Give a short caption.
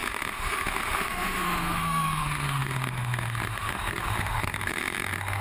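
Rotax Max 125 single-cylinder two-stroke kart engine heard from on board at racing speed, its pitch rising under throttle and dropping as the kart slows for corners several times over.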